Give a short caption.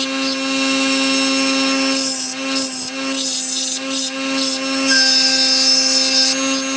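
Bench grinder running with a steady hum while its wheel grinds the metal edges of an aftermarket pulse pickup coil, the grinding noise rising and easing as the part is pressed on and pulled back.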